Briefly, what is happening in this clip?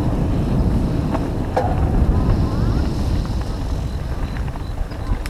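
Riding noise from a mountain bike on a dirt trail: a steady low rumble of wind on the camera microphone and tyres rolling over dirt, with a few light clicks and rattles.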